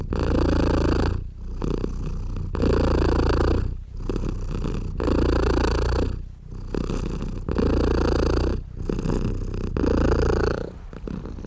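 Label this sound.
cat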